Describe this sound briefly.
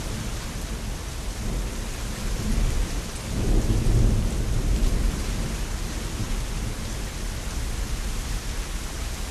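Thunderstorm: steady rain falling, with thunder rumbling low throughout.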